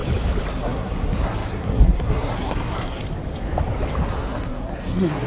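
Wind rumbling on the microphone over the wash of water on a rocky shoreline, with faint scattered ticks.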